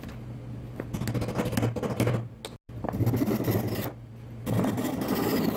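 Hand saw cutting the protruding walnut spline keys off the mitered corners of a small wooden box, in three runs of rasping back-and-forth strokes.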